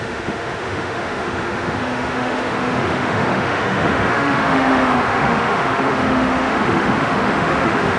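SM42 diesel-electric shunting locomotive running as it approaches hauling a freight train, its diesel engine and the rolling of the train on the rails growing louder and staying loud over the second half.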